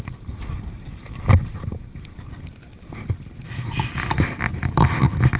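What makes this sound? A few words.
wind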